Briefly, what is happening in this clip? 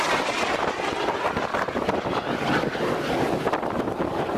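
Loud, steady rushing roar of a jet aircraft flying a display pass, mixed with wind buffeting the microphone.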